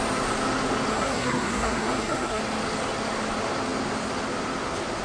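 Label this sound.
bus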